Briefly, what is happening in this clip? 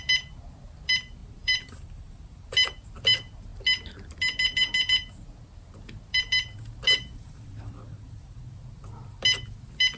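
Humminbird Helix 7 G3N fish finder's key-press beeps as its Down Imaging colour palettes are stepped through.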